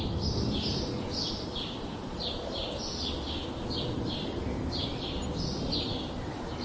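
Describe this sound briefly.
Birds chirping.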